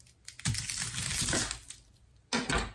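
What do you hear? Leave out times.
A yellow onion being cut with a chef's knife and peeled on a cutting board.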